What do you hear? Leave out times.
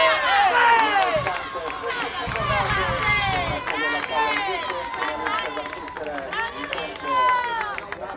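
Softball players' voices calling and chanting across the field, several at once.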